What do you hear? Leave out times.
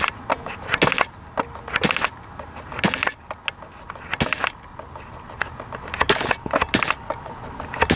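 Plastic toy train wheels clicking over the track joints of a Trackmaster motorized railway.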